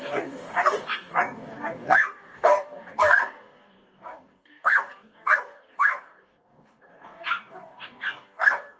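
Belgian Malinois dogs barking as a puppy faces up to adult dogs: short, sharp barks in quick runs, with a lull of about a second near the middle.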